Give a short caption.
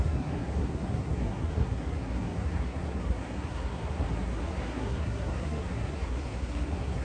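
Steady wash of ocean surf on a beach, with wind rumbling on the microphone.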